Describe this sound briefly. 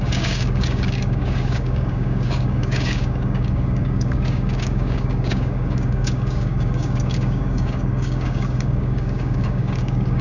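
Steady low hum of a car running, heard from inside the cabin, with scattered small clicks and rustles of chewing and handling a takeout food box.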